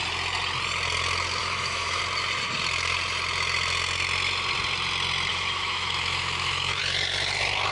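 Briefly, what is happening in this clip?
Swaraj 477 diesel tractor engine working with a loaded sugarcane trailer, running steadily with its pitch slowly rising and falling as the revs change.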